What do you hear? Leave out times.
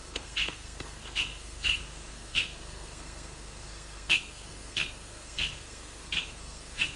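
Birds chirping.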